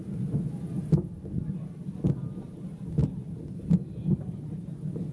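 Aerial fireworks bursting at a distance: a continuous low rumble broken by several sharp booms, roughly one a second.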